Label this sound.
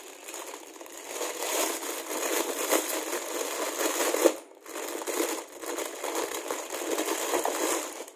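plastic wrapping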